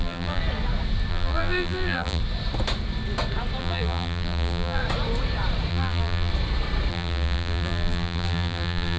Magong City, Penghu County - Walking in the fish market
Walking in the fish market
22 October 2014, ~06:00